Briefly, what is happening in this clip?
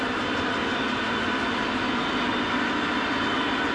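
O-gauge three-rail model trains running on a layout: a steady rumble of metal wheels rolling over track as a long train of model tank cars passes, with a steady hum under it.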